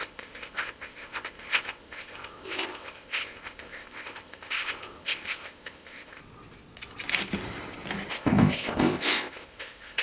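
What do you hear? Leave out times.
Small clicks, taps and scrapes of steel needle-nose pliers and plastic parts handled on a model plane's prop shaft as a small piece is screwed on by hand.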